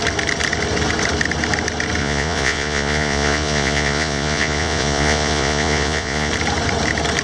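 Studebaker M29C Weasel tracked carrier heard from on board while moving: its Studebaker Champion flathead straight-six running steadily, with a constant clatter and rattle of the tracks and body.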